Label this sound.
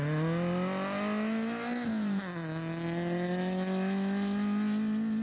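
rally car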